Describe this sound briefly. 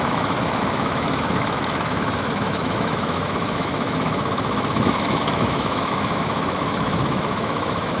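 Engines of motorised outrigger fishing boats running with a steady drone, mixed with the wash of waves and wind.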